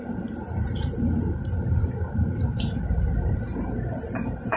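Water poured from a small steel cup onto spice powder in a steel bowl, then fingers kneading it into a wet masala paste: faint squishing with scattered light clicks.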